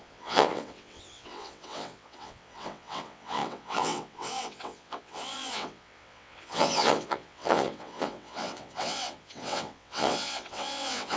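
Electric motor and gear drive of an Axial SCX10 RC crawler whining in repeated short bursts of throttle, the pitch rising and falling with each burst, as the truck crawls over tree roots.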